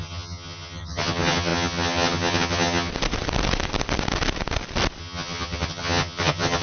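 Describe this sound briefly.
Loud, harsh crackling noise covering every pitch and drowning out everything else.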